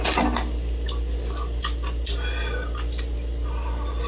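Chopsticks clicking against a bowl in short scattered taps, with soft eating sounds as noodles and rice cakes are picked up and eaten, over a low steady hum.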